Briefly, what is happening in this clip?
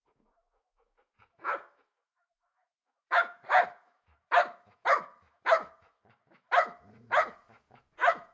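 Golden retrievers barking.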